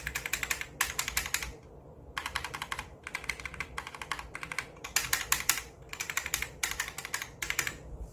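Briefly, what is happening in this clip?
Typing on an HP GK100 mechanical keyboard with Otemu Black switches and an aluminium plate.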